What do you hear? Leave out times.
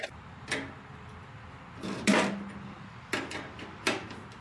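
Hand tools clicking and knocking on the mower deck's metal adjustment hardware as the deck-leveling adjusters are turned.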